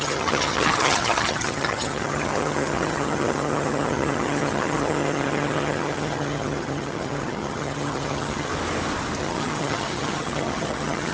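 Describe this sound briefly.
Ocean surf.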